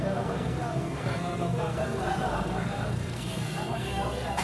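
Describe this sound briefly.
A steady low motor-like rumble under faint background voices.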